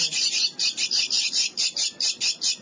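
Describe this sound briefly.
Javan myna nestling begging.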